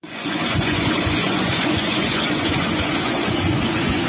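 An engine idling steadily, starting abruptly just after the start with a low rumble and a hiss.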